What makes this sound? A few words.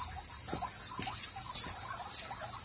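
insects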